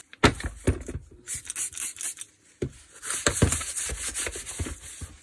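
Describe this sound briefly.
Cleaning rag rubbing and wiping the plastic housing of a cordless rotary hammer, freshly sprayed with engine cleaner, in irregular strokes with handling knocks.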